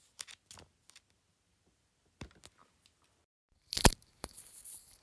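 Handling noise from wired earphones being fiddled with: a few soft clicks and rustles, then a sharp knock about three and a half seconds in followed by about a second of scraping rustle as the cord and earpieces rub.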